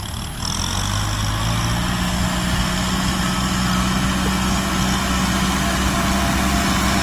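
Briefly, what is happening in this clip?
Kubota tractor's diesel engine running steadily as it pulls a disc plough through dry ground.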